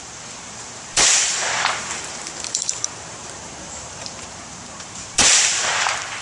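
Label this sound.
revolver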